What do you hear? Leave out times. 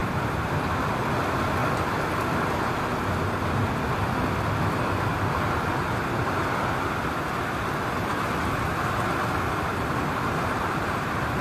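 Heavy rain and wind of a severe thunderstorm, a steady, even rush with no breaks.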